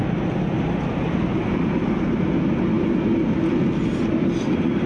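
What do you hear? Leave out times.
Steady low rumble of road and engine noise heard from inside a moving car's cabin at highway speed.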